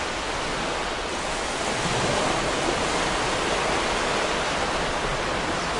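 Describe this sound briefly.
Ocean surf: a steady wash of breaking waves that swells and eases gently.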